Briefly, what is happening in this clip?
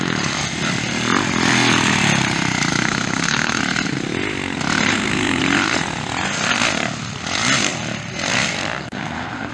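Motocross dirt bike engines racing on a dirt track, their pitch rising and falling as the riders accelerate, shift and back off.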